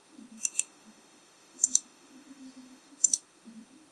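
Computer mouse clicks: three quick double clicks spaced about a second apart, faint against a low room hum.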